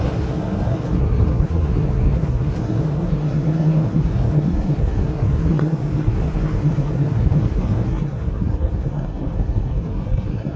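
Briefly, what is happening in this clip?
Onewheel Pint's hub motor humming steadily as the board rolls over asphalt on its Burris tyre, with rushing road and air noise.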